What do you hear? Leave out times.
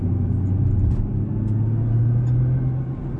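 Nissan R35 GT-R's twin-turbo 3.8-litre V6 heard from inside the cabin under hard acceleration.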